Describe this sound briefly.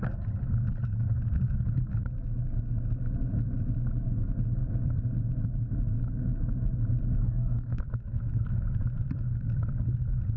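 Mountain bike ride heard from a bike-mounted GoPro: a steady low rumble of tyres on the dirt trail and wind on the camera, with many small rattles and knocks as the bike jolts over bumps.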